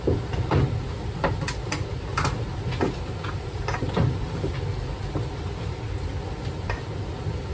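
Irregular light clicks and knocks of kitchen utensils and dishes being handled, about ten in all, the loudest about half a second in.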